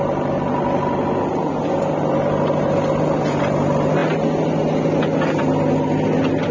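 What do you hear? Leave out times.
Diesel engine of a JCB 3DX backhoe loader running steadily at a constant speed while the backhoe digs, with a few faint knocks.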